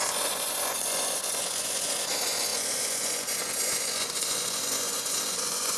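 Electric arc welding a seam in 3/16-inch steel plate with a small Miller welder: the arc gives a steady, unbroken crackle and sizzle.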